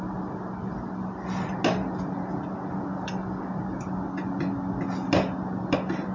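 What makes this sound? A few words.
exhaust muffler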